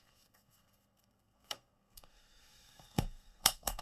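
Gold aluminium card box being shut: a knock from the lid about three seconds in, then a few sharp clicks from its metal latches near the end.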